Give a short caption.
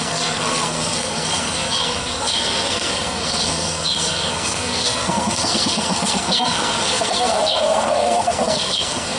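Marans rooster and hens on grass: wing flapping and soft clucks.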